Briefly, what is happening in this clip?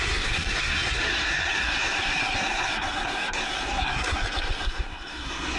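Rental kart's Honda four-stroke engine running hard, heard onboard with heavy wind rumble on the microphone.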